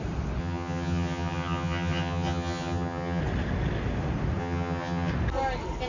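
Steady low rumble of road traffic, with a shuttle van coming up the lane toward the listener.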